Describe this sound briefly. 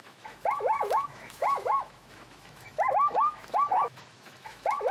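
Domestic turkeys gobbling and calling: a string of repeated calls.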